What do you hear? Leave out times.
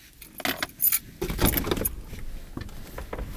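Handling noises of someone moving about in a car seat.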